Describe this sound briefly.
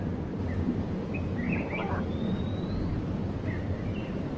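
Birds chirping: scattered short chirps and a few rising whistled notes over steady low outdoor background noise.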